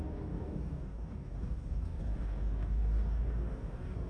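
Toyota Innova diesel engine running with a steady low drone and whoosh from the radiator fan, swelling in the middle. The fan's fluid coupling (fan clutch) is stuck too tight, which makes the fan run heavy and means it needs replacing.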